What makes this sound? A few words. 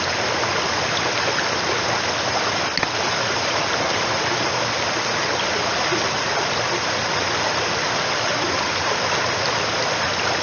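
computer mouse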